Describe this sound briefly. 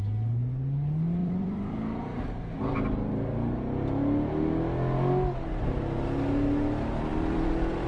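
Chevrolet Corvette C7 Grand Sport's 6.2-litre LT1 V8 heard from inside the cabin, accelerating out onto the track.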